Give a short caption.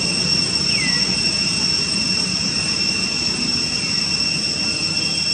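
Steady outdoor ambience: a constant high-pitched drone held on one pitch over a low, even rumble.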